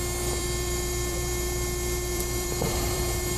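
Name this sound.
electrical hum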